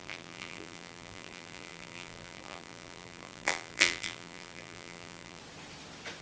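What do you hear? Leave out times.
Small plastic clicks and taps as the housing and gear mechanism of an Air Wick air freshener are handled and worked apart by hand.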